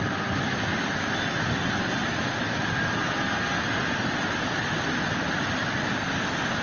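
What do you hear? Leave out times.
Small mountain waterfall and stream rushing steadily over boulders, a loud, even roar of water.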